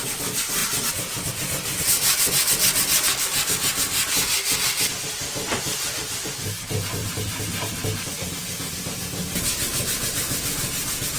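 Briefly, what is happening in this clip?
Cloth rubbed by hand over the wooden surface of a cabinet, working in a hardwax oil finish: a continuous rubbing hiss that swells and fades with the passes.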